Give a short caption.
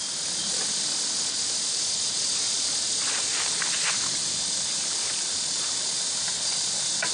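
Knocks against a plastic kayak hull and small splashes as a channel catfish is handled aboard.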